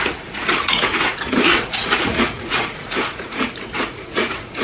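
Kettle-cooked potato chips crunching as they are chewed: an irregular run of sharp crunches, about three a second.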